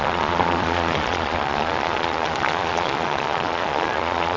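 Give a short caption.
Shallow, fast river running over rocks: a steady, even rush of water.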